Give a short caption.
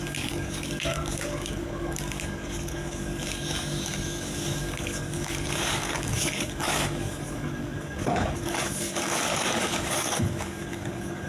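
Plastic bag crinkling and dried araar sprigs rustling as gloved hands scoop them out. It is quiet and comes in scattered bursts.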